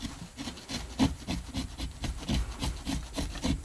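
A hand wood-carving chisel shaving and scraping fresh wood in short, irregular strokes, about three a second.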